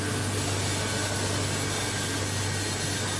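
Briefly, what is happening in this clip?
Duran Omega Intro 110 folder-gluer running with carton blanks passing along its belts: a steady, loud mechanical whir with a low hum and several constant tones.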